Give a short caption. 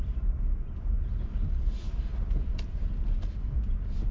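Inside the cab of a Rivian R1T electric pickup rolling slowly over a dirt trail: a steady low rumble of tyres and suspension, with no engine note, and a few short sharp ticks.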